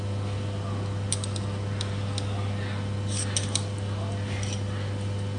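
Light metallic clicks and taps of a small screwdriver tip against steel bearing balls in a Shimano freehub body as the balls are set into their race, in a loose run with a quick cluster about halfway and one sharper click near the end. A steady low hum runs underneath.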